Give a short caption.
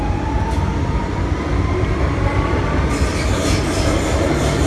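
Renfe electric commuter train pulling away from the platform. Its traction motors give a whine of several tones rising steadily in pitch as it accelerates.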